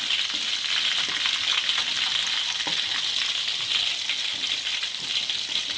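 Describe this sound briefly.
Egg-and-crumb-coated shrimp frying in hot oil in a wok: a steady sizzle.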